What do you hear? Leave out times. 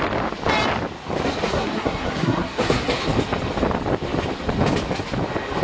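Passenger train coaches running at about 90 km/h: steady wheel-and-track rumble with irregular sharp clacks over rail joints.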